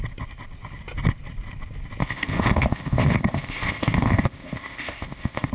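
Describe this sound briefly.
Mountain bike ridden fast over a dirt-jump trail, heard from a chest-mounted camera: the rumble of tyres on dirt and rushing air, with bursts of rattling and knocks from the bike over the jumps several times.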